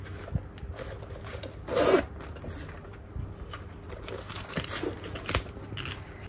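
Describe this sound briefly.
Handling noise of a denim hobo bag being lifted and turned over in the hands on tissue paper: scattered rustles, fabric brushing and short scrapes.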